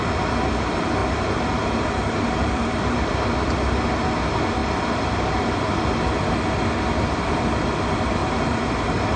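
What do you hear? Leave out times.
Steady drone of an ATR 72-600's Pratt & Whitney PW127M turboprop engines and propellers heard from the cockpit on approach, with a constant hum under the noise.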